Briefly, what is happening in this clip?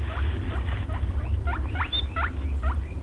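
Brown hare squeaking and chattering: rapid runs of short, sharp high squeaks, over a low steady hum.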